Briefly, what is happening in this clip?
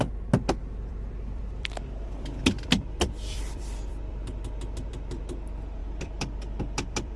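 Fingers tapping and knocking on the hard plastic dashboard and centre-console panels of a 2010 Kia Forte SX: many short clicks and knocks, some in quick runs.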